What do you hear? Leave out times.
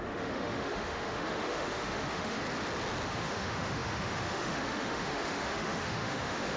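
Loud, steady rush of airflow and electric motor and propeller noise from a small camera riding on an electric RC model plane in flight, overloading its microphone.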